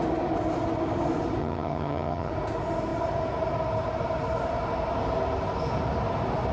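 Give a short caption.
Interior of a Kawasaki Heavy Industries & CRRC Sifang CT251 metro train running between stations: a steady rumble with a constant hum in several tones.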